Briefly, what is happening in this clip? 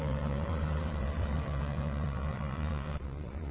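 Street traffic.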